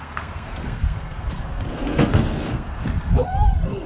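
A plastic folding table knocking and scraping against a pickup truck's bed as it is pushed in, with uneven rumbling knocks and the loudest knock about two seconds in.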